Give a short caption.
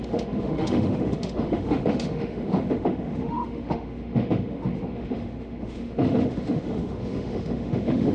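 Train running on the rails, heard from on board.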